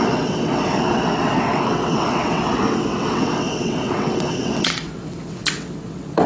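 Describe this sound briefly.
Handheld torch flame hissing steadily as it is played over wet poured acrylic paint to bring up cells.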